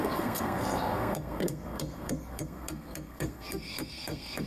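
Hammer gently tapping nails into pallet-wood slats: a quick, even run of light taps at about four a second, starting about one and a half seconds in after a steady rush of noise.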